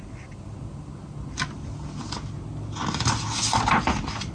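Pages of a hardcover picture book being handled and turned: soft paper rustles and a few light taps, thickest about three to four seconds in.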